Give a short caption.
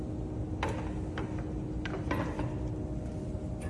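Light clicks and knocks of a white tubular metal frame being handled and fitted together on a wooden table.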